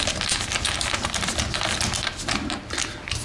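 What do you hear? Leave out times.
Small screwdriver driving screws into the metal case of a network switch, a rapid run of light clicks and ticks. It comes in two bursts, one per screw.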